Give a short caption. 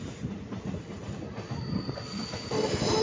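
ICF passenger coaches running on a curving line: steady rumble and clatter of the wheels on the rails.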